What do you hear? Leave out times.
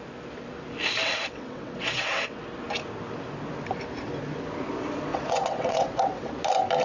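Metal scraping at the corroded contacts of an amplifier's input jack, in quick rasping strokes that come in two runs, with a few sharp clicks and four short hissing bursts between them. The jack's ground contact is crusted with oxidation and mud.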